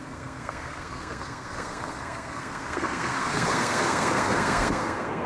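Sea surf washing and splashing against the concrete tetrapods of a breakwater, growing louder about two and a half seconds in.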